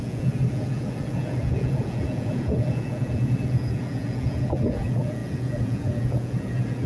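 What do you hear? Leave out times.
Steady engine hum and road noise heard from inside a moving vehicle cruising on the highway.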